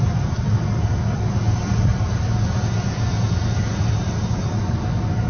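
Steady low rumble of outdoor background noise with a faint, even hum above it, unchanging throughout.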